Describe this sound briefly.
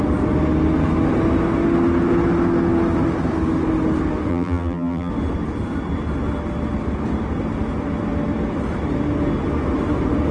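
Electric commuter train running at speed, heard from inside the passenger car: a steady rumble of wheels on rail, fuller while crossing a steel truss bridge.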